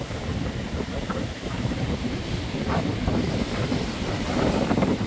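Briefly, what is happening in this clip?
Rough sea waves surging and breaking on the rocky shore in a storm, mixed with strong wind buffeting the microphone.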